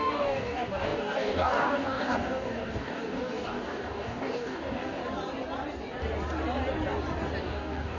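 Crowd chatter: many people talking at once, their voices overlapping so that no words stand out.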